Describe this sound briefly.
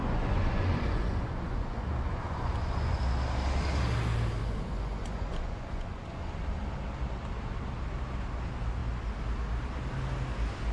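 Steady city road traffic: motor vehicles running past on a busy street, with a constant low rumble.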